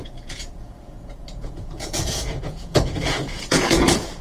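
Cardboard hobby box of Panini America's Pastime baseball cards being handled and pried open: cardboard rubbing and scraping with small clicks, then three sharp knocks near the end.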